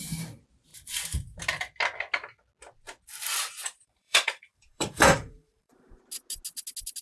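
Metal handling noises from a rusty steel hand bike pump being worked apart with pliers: scattered scrapes and clicks, then a sharp knock about five seconds in. Near the end comes a fast run of small ticks as the threaded cap is twisted on the rusty barrel.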